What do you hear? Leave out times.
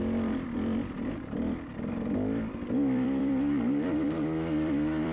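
Dirt bike engine being ridden, revving up and falling back over and over as the throttle is opened and closed.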